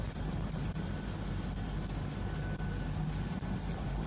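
Knitting needles clicking faintly and irregularly as stitches are worked in fabric-strip yarn.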